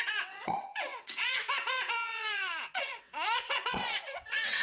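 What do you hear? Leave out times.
Baby laughing hard in four long runs of high-pitched laughter, with two dull thumps in between.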